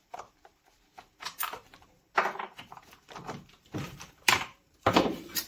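Metal clicks and scrapes of a wrench loosening the bar nuts on a Stihl MS271 chainsaw, faint at first. From about two seconds in come louder knocks and scraping, with the sharpest knocks near the end as the plastic clutch cover is worked off the bar studs.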